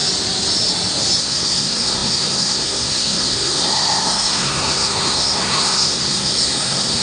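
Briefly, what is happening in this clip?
Steady, high-pitched droning chorus of summer cicadas.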